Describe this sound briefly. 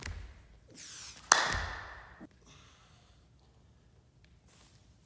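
Clapping push-ups.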